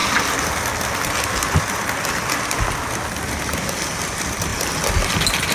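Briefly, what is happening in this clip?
Model train running past on layout track: a steady whirring hiss of motor and wheels that fades as it goes by.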